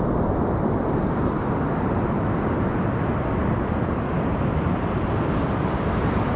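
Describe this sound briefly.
Ocean surf washing in steadily.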